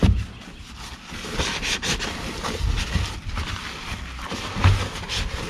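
Cloth rubbing and wiping over a car's surface by hand, in a run of short, irregular strokes.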